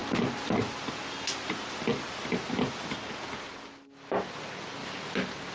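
Sharp knocks and taps, several in quick succession and then two more spaced about a second apart, from hands working dough in a stainless steel loaf pan on a wooden board.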